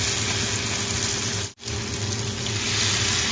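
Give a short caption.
Hot oil sizzling steadily as pasta-and-vegetable fritters shallow-fry in a nonstick pan, with a fresh spoonful of the mixture just added.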